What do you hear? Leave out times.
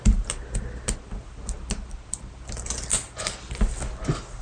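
Light desk-top crafting handling noises: scattered small clicks and taps of tools and paper on a cutting mat while foam adhesive dimensionals are readied.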